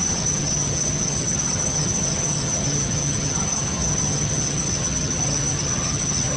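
Evening chorus of crickets: a steady high trill with a second, pulsing trill above it, over a low rumble that drops away just before the end.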